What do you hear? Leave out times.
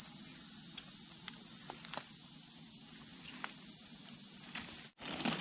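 Steady high-pitched drone of forest insects.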